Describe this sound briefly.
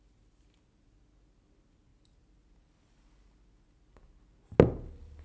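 Hands handling a smartphone in a hard plastic case on a tabletop: a faint click.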